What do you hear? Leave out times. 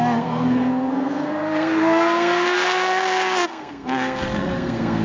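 Porsche 996 911 GT3's 3.6-litre flat-six engine at racing pace, its note repeatedly climbing under hard acceleration and dropping at gearchanges and braking.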